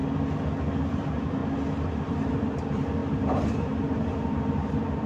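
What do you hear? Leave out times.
Cabin noise inside a Volgabus-5270.GH city bus on the move: a steady engine and drivetrain hum with road noise.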